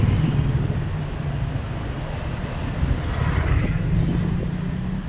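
Road traffic close by: vehicle engines running steadily, with a vehicle passing about three and a half seconds in with a brief rush of tyre and air noise.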